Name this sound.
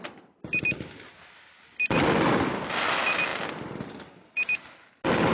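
fireworks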